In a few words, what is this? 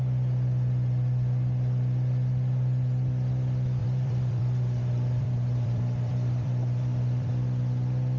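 boat engine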